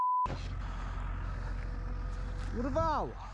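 A censor bleep, a steady 1 kHz tone, for about half a second. Then the steady low rumble of a vehicle on the move, with a man's short shout rising and falling in pitch about two and a half seconds in.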